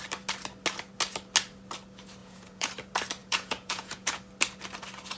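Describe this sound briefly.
A tarot deck being shuffled by hand: a run of irregular light clicks and slaps of cards, over a faint low hum.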